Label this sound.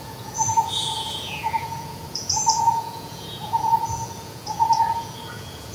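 bird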